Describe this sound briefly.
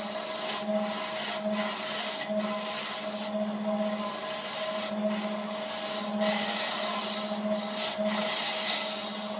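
Wood lathe spinning a vase blank while a hand-held turning chisel cuts into it: a steady motor hum under a rough scraping hiss, with frequent irregular clicks as shavings are torn away.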